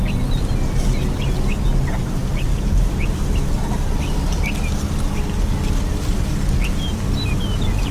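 A flock of birds calling in flight, with many short high calls scattered throughout, over a steady low rumble.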